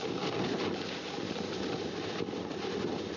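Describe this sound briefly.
Snowboard sliding and carving over snow, a loud, steady, rough scraping hiss that swells and eases with each turn, mixed with wind buffeting the microphone close to the board.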